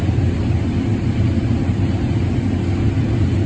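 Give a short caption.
Combine harvester running while harvesting corn, heard from inside the cab: a steady, even low drone.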